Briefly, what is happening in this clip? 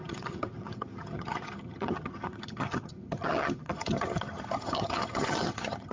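Hands opening a cardboard trading-card box (2014/15 SPX Basketball).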